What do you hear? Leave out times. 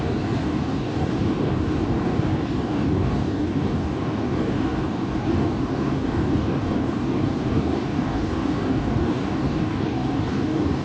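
Steady low rumble of background noise, even and unchanging, with no distinct events.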